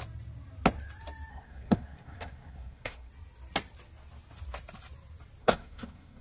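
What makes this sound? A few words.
axe on wood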